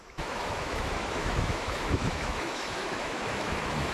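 White-water river rapids rushing around a wooden longboat, with wind buffeting the microphone. The rush comes in abruptly about half a second in, after a short click, and stays loud and even.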